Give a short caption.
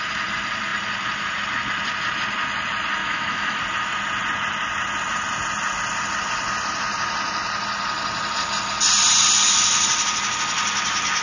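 Sound decoder of an N scale Bachmann GE Dash 8-40CW model locomotive playing diesel engine sound through its tiny speaker as the locomotives run.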